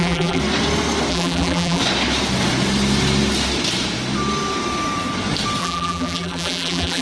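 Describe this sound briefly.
Forklift engine running and revving up and down as it maneuvers, with its backup alarm beeping in two spells.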